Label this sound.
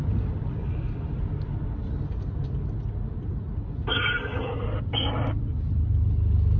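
car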